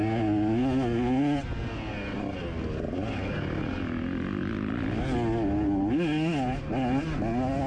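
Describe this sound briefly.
KTM 125 two-stroke motocross bike engine revving hard, its pitch climbing and dropping over and over as the rider shifts gears and rolls on and off the throttle.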